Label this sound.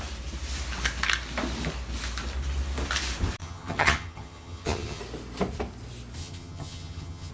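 refrigerator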